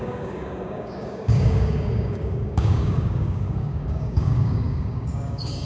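A volleyball being struck three times in a rally: sharp slaps about a second and a half apart, echoing in a gymnasium.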